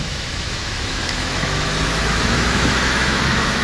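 A motor vehicle passing close by: its engine hum and tyre noise swell from about one and a half seconds in and ease near the end, over a steady low rumble.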